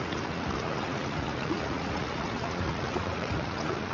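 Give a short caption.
Steady rush of flowing stream water.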